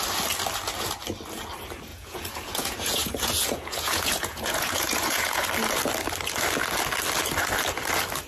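Paper fast-food burger wrappers crinkling in the hands as the burgers are held and eaten, with scattered crackles that get busier from about two and a half seconds in.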